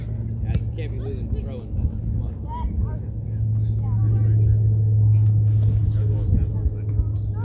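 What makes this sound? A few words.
vehicle engine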